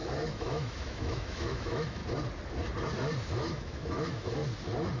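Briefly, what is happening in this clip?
Jet ski running on the water, its engine's steady low rumble mixed with rushing water and wind noise.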